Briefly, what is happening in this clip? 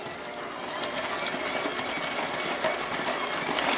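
KitchenAid electric hand mixer running steadily, its beaters working an egg into creamed butter and sugar in a glass bowl.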